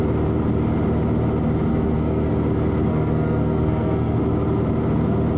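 Cessna 182's six-cylinder piston engine and propeller droning steadily in flight, heard from inside the cabin.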